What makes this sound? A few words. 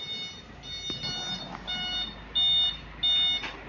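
reversing alarm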